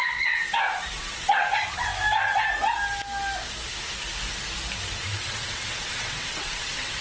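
A rooster crows twice: one call of about three seconds, ending on a long held note, at the start, and another beginning near the end. Underneath runs a steady hiss of chicken, onions and garlic frying in oil in a wok.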